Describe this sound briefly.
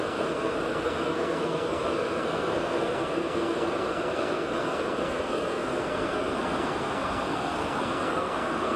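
Santiago Metro NS-2004 train pulling away and accelerating.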